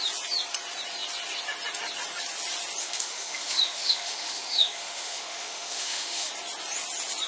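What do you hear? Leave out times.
Chopsticks clicking and knocking as pieces of pig's feet are lifted into a clay pot of papaya broth.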